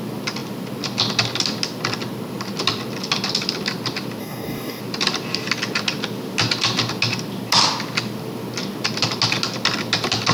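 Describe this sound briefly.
Typing on a computer keyboard: irregular runs of key clicks.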